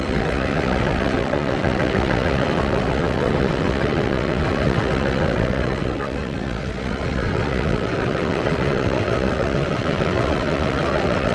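Busy city street ambience: a steady wash of traffic noise mixed with the chatter of a passing crowd.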